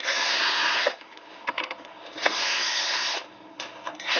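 Power drill-driver backing out engine-cover screws in three runs of about a second each. The motor whine rises as it spins up, holds steady, and falls as it stops, with light clicks between the runs.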